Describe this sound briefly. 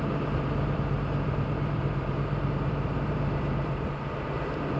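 A large engine idling steadily, an even low drone throughout.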